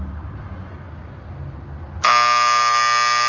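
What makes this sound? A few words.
signal horn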